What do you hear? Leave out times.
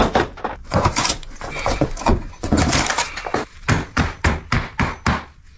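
Wooden wall panelling and timber framing being hammered and pried off by hand with a claw hammer: repeated irregular thuds, knocks and the crack of splintering wood.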